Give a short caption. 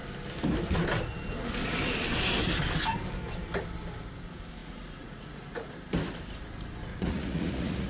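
Forklift running as it carries a pallet into a van's load bed and sets it down, with short high beeps now and then and a steady low rumble.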